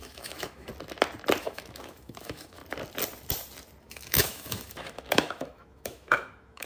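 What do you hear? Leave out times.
A clear plastic salad container and its compartment tray being opened and handled.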